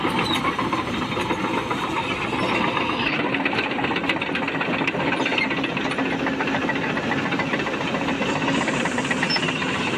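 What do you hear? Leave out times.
JCB 225 tracked excavator moving, its diesel engine running with a steady drone under dense clanking of the steel track links as they churn through shallow muddy water.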